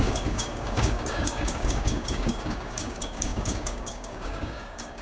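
Rapid, uneven clicking and rattling of loose objects in a room over a low rumble, slowly fading: the building is still shaking in the earthquake.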